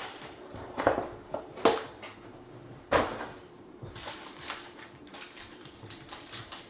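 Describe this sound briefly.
Foil trading-card packs crinkling and crackling as they are handled and worked open by hand, in irregular sharp rustles with a few louder crackles.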